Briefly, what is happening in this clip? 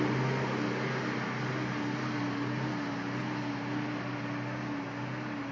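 Jeep engine running steadily under load as it climbs a steep, muddy trail, its hum slowly fading as it pulls away.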